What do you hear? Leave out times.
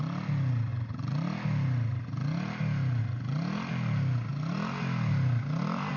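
Motorcycle engine revved again and again.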